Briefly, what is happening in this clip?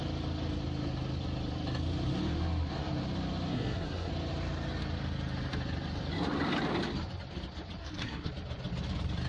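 Steyr-Puch air-cooled flat-twin engine of an Invacar Model 70 running steadily, heard from inside the cab, freshly started in sub-freezing cold on thick oil.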